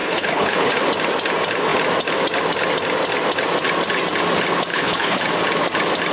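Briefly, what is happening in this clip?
A Deutz stationary engine running at low speed and belt-driving a generator, with a steady, fast, even clatter of knocks.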